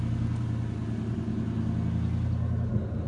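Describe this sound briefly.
Pickup truck engine idling steadily.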